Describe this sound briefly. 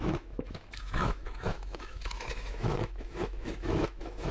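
Shaved ice being crunched and chewed close to a clip-on microphone: a steady, dense run of crisp crunches.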